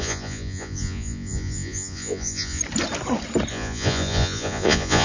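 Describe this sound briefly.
Small birds chirping in a saltmarsh over low wind and water noise.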